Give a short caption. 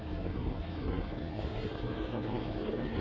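Motorcycle engine running at low speed while the bike rides through a shallow rocky stream, the tyres splashing through the water.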